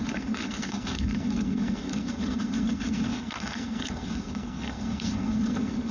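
Light, irregular clicks and taps of small camping gear being handled, with one sharper click about halfway through, over a steady low hum.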